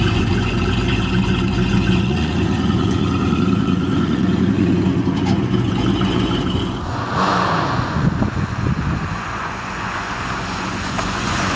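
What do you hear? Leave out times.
1969 Shelby GT350's 351 V8 running through its dual exhaust, just after starting.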